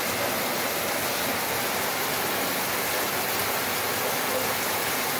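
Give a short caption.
Rain falling steadily outdoors, a constant even hiss.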